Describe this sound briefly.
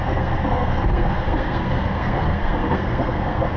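Steady low hum of vehicles idling, with scattered clicks and knocks.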